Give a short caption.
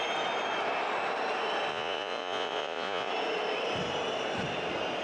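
Football stadium crowd noise: a steady roar from the stands, with high whistling drifting over it.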